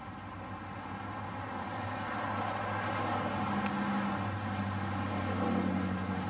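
Steady low mechanical hum, engine-like, slowly getting louder.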